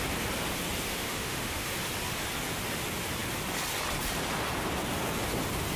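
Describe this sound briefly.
Thunderstorm: steady heavy rain with several sharp thunder cracks and a few low rumbles rolling through it.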